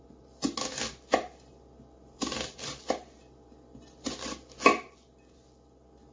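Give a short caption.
Kitchen knife cutting an onion on a wooden cutting board: separate slicing strokes, each ending in a knock on the board.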